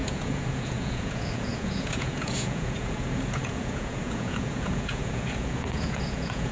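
A few faint clicks and taps of a Netac SSD being pushed into a laptop's hard-drive bay, over low steady room noise. The two clearest clicks come near the end.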